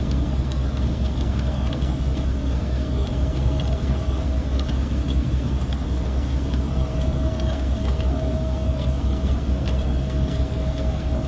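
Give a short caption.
Regional jet turbofan engines idling and taxiing at a distance: a steady low rumble under a steady high-pitched whine.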